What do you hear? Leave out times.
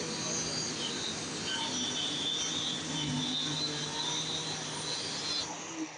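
Handheld electric circular saw cutting through plywood, a steady high-pitched whine.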